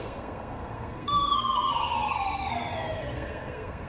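A high, pitched whine with overtones that starts suddenly about a second in and slides steadily down in pitch for about two and a half seconds, over a hiss that fades in the first moments.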